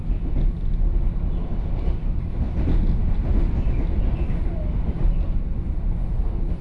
Yangmei, Taoyuan County - Local Express
from Fugang Station to Yangmei Station, Sony PCM D50+ Soundman OKM II